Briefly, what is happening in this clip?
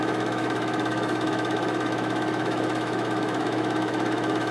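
8mm film projector running steadily, a constant mechanical whir and clatter.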